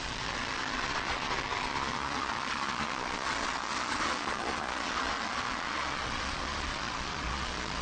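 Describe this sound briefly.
City street traffic noise: a steady hum of road traffic.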